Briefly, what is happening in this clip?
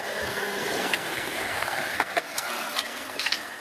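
Skateboard wheels rolling on smooth concrete, a steady rolling hiss with a few sharp clacks from the board.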